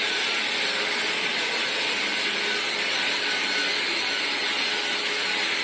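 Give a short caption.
Handheld electric drywall sander with a dust-extraction hose running against a wall, a steady even whir from the motor, the sanding pad and the suction. This is the wall being sanded smooth ahead of painting.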